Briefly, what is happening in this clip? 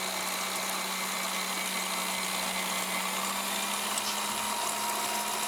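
Large planetary stand mixer running steadily, its beater creaming butter and sugar with the first egg in a stainless steel bowl: a constant motor hum.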